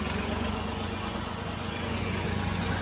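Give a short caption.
Heavy diesel farm machinery engine running steadily.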